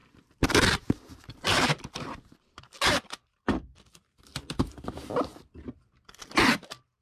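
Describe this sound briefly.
Parcel being packed: irregular scraping, crunching and rustling of a cardboard box and packing material being handled.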